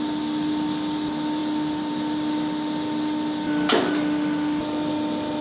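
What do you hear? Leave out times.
Steady electrical hum, several even tones held at one pitch.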